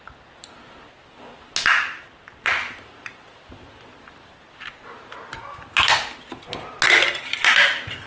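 Knife blade prying up the glued plastic top cover of a small sealed lead-acid battery: sharp plastic snaps and cracks, two about one and a half seconds in, then a quick run of them over the last three seconds as the cover works loose.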